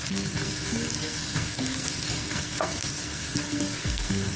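Sliced onions and green chillies sizzling in hot oil in a nonstick pan, stirred with a wooden spatula. A couple of sharp clicks come about three seconds in.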